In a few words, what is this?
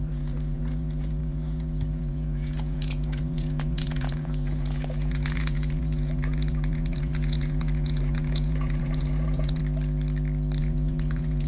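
spray can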